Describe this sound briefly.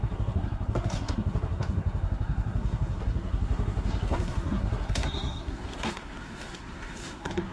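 Honda Super Cub C125's 125 cc single-cylinder engine and exhaust running.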